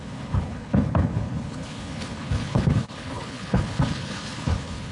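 Japanese aerial firework shells bursting: about seven sharp booms, most coming in close pairs, with a weaker one near the end.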